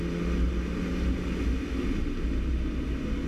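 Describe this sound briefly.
Mini Cooper S engine with a Works exhaust, heard from inside the cabin, pulling hard at track speed over loud road and tyre rumble.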